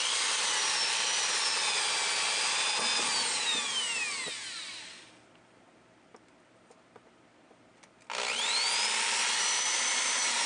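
Electric drill boring holes for pop rivets through a clear acrylic sheet on a plastic crate lid, in two runs of about five and four seconds. Each time the motor whine rises as it spins up and falls away as the trigger is released.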